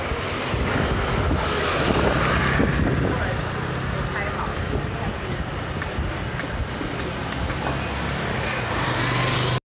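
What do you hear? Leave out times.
Street traffic noise: a steady rumble of passing cars and motor scooters with a low engine hum, mixed with indistinct voices.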